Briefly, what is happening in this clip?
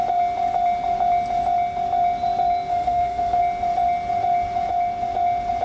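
Japanese railway level-crossing warning alarm ringing, one high tone chiming over and over in a rapid steady beat, sounding as the crossing is closed for an approaching train. A low rumble runs underneath.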